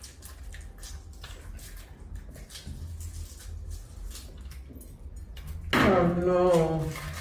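Boiled eggshells cracking and being picked off by hand: a scatter of small dry clicks and crackles. About six seconds in, one of the eaters makes a loud drawn-out vocal sound, the loudest thing heard.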